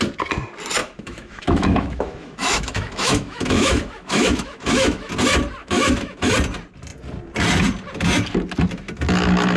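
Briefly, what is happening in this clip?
Steel cable of a drum drain auger being worked by hand through the drum opening, scraping in quick repeated strokes while clearing a grease-clogged kitchen drain line.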